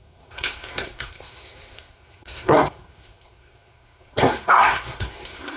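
A dog barking in reaction to a fart. There is one sharp bark about two and a half seconds in, a quick run of barks near the end, and some softer sounds early on.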